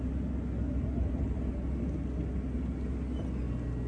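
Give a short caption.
Hyundai hydraulic excavator's diesel engine running steadily under working load.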